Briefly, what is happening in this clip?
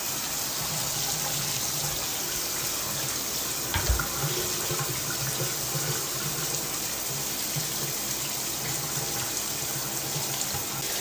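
Water running steadily in a bathtub.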